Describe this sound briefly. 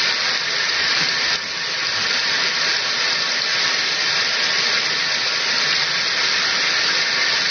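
A 1997 Kenmore top-load washer filling: water pours from the fill inlet into the tub with a steady rushing sound.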